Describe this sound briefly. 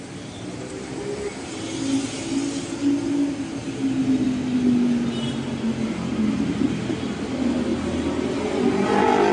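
Road traffic on a wide city boulevard: a steady rush of passing vehicles.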